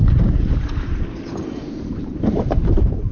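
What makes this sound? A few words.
wind, fishing reel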